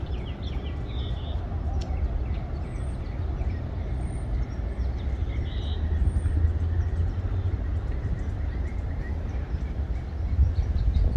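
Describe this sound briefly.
Outdoor garden ambience.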